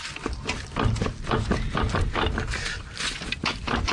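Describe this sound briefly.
A hand ratchet clicking in quick, irregular runs as bolts holding the transfer case to the transmission are backed out.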